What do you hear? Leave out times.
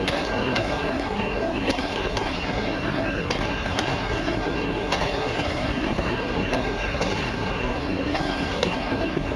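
Freight train of autorack cars rolling past at close range: a steady rumble of steel wheels on rail, with scattered clicks as the wheels cross rail joints and a faint steady high-pitched tone over it.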